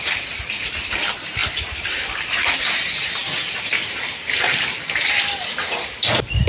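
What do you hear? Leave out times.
Water splashing and sloshing as a floor is washed by hand.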